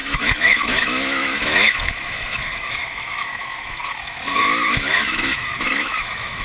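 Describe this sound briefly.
Off-road motorcycle engine revving up and dropping back again and again as the rider accelerates and shifts.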